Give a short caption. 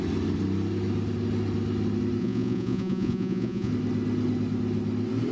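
1978 Porsche 935/78 'Moby Dick' race car's 3.2-litre turbocharged flat-six running at idle, hand-blipped from the engine bay.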